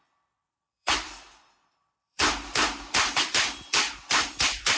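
Gunshots from a Glock 42 .380 pistol: a single shot about a second in, then a quick string of rapid-fire shots from about halfway through.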